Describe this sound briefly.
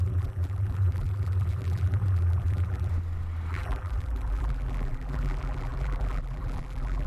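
Car engine and road noise heard from inside the cabin while driving, a loud low drone that steps up or down in pitch a few times along the way.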